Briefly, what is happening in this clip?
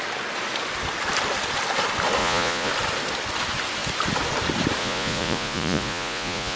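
Water splashing and sloshing from a swimmer's strokes in a pool, with gusts of wind on the microphone.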